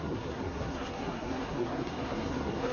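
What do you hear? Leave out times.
A vintage train running along the track, heard from inside its driver's cab: steady running noise of wheels on rails and the engine.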